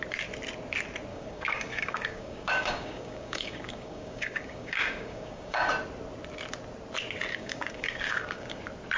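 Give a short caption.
Eggs cracked one after another against the rim of a glass mixing bowl, with the shells broken open and pulled apart: a string of sharp taps and crackles with short pauses between them.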